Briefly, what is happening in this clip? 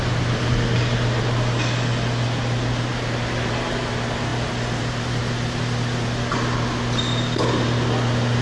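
Steady hum of the indoor tennis hall's ventilation fans.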